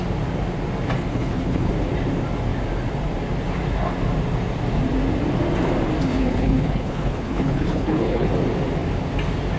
大仁街, Tamsui Dist., New Taipei City - wind
typhoon, Gale
Zoom H2n MS+XY
New Taipei City, Taiwan, 8 August 2015, ~16:00